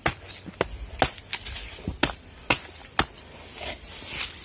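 A curved billhook knife chopping into a green palmyra palm-leaf stalk: about five sharp cuts, roughly half a second to a second apart, stopping after about three seconds.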